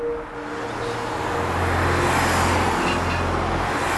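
Street traffic: a car passes, its engine and tyre noise swelling over the first two seconds and then easing off slightly.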